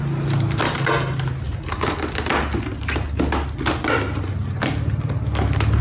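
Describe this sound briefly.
Crinkling and rustling of a kraft-paper package and a stack of thin black plastic plant pots being handled and pulled apart, with irregular sharp plastic clicks and knocks.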